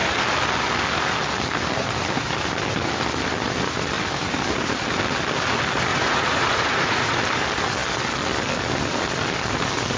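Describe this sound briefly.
Steady rain falling, an even wash of noise.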